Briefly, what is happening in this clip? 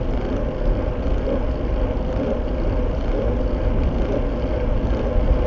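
Bicycle at race speed heard from a Fly6 rear-facing camera mounted on it: steady wind rush on the microphone with tyre and road rumble, unbroken throughout.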